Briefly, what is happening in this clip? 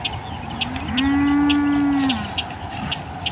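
Cattle mooing.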